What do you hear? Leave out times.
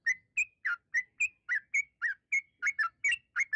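Yellow-vented bulbul singing fast chattering phrases of rapidly repeated notes.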